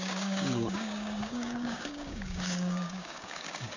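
A man's voice holding a few long, level notes that step up in pitch and then drop, like drawn-out humming or singing, over a steady background hiss.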